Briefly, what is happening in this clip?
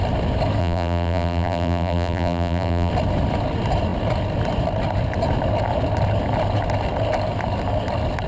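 Steady road noise of riding fast over a gravel dirt road: tyre rumble and rattle, with wind buffeting the microphone.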